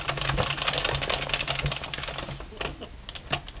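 Addi Professional 22-needle knitting machine being hand-cranked: a fast run of light plastic clicking as the needles ride round through the cam. The clicking is densest in the first two and a half seconds, then thins out.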